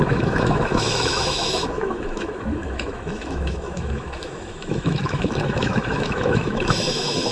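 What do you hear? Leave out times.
Scuba diver breathing underwater through a regulator.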